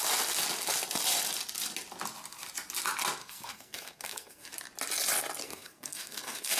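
Clear plastic packaging crinkling and rustling as a sticker multipack is pulled out and handled, then a sticker booster packet is torn open, with two louder rips near the end.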